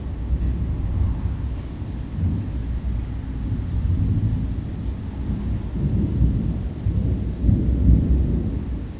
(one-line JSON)
{"title": "takasaki, kaminakai, thunderstorm", "date": "2010-07-26 09:22:00", "description": "a thunderstorm coming up on a hot summers day afternoon. mild wind cooling down the heat a bit.\ninternational city scapes - social ambiences and topographic field recordings", "latitude": "36.31", "longitude": "139.03", "altitude": "90", "timezone": "Asia/Tokyo"}